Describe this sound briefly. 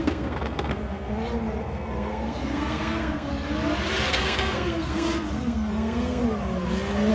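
Drift car engines revving hard, the pitch climbing and falling again and again as the cars slide through the corners, with tyre squeal swelling at times.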